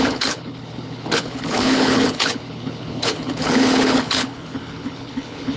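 Ruben's industrial bartack sewing machine stitching bartacks through webbing strap on doubled denim: three quick sewing cycles of under a second each, one after another. Each cycle ends with a sharp clack, and a second clack comes shortly before each next cycle starts.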